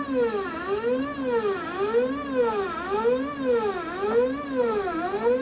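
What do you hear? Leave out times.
The stepper motor driving the Y axis of a 3018 Pro desktop CNC router whines as it moves the bed toward the front.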